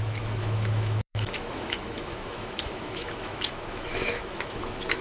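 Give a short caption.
Close-up mouth sounds of a person chewing mutton biryani eaten by hand: many short wet clicks and smacks of lips and tongue, with the squish of fingers working the rice.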